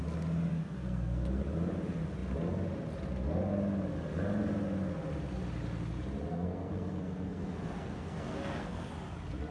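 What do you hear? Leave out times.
Ford Ranger pickup truck engines crawling over a rough dirt off-road track.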